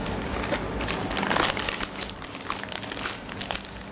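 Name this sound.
plastic bag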